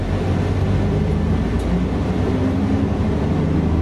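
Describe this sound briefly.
Diesel engine of a 1989 Mercedes-Benz O407 bus heard from inside the passenger cabin, with road noise, as the bus drives.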